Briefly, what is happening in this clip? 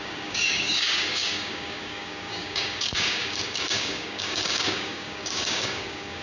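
Stick (arc) welding: the electrode arc crackling and sputtering in short, irregular bursts as it is struck on the steel and short tack welds are laid.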